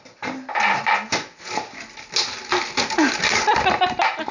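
A small puppy scrabbling and playing on a tiled floor: quick, irregular clicks and light clatters.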